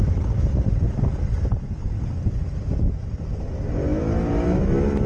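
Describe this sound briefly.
Boat motor running while underway, with wind and water noise.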